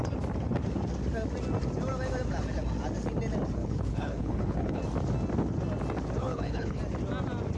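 Wind buffeting the microphone aboard a moving boat, over a steady rumble of the boat's engine and the water, with faint voices in the background.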